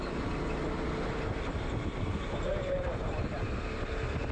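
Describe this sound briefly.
Motorcycle riding along a city road: steady engine and road noise with wind on the helmet-mounted microphone, and light traffic passing.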